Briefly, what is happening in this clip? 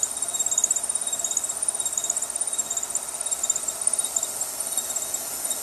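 Radius cutter on a milling machine cutting the head of a stainless steel T-bolt, giving a steady high-pitched whine over the hiss of mist coolant spray.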